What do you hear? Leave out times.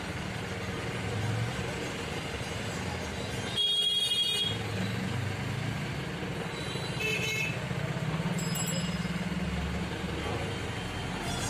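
Vehicle horns honking in slow, crowded street traffic, heard from inside a moving car.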